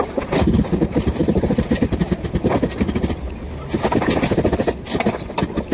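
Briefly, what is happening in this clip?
A run of quick, irregular knocks and scrapes from handling and fitting a plastic water pipe.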